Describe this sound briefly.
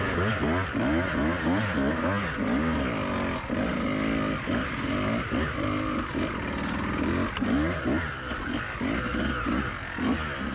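Beta 200RR dirt bike's two-stroke engine revving up and down in quick, repeated surges as the throttle is worked on and off.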